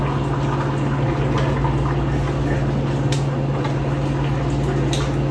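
A spoon stirring rice in a pot on the stove, with a couple of light clicks of the spoon against the pot, over a steady low hum.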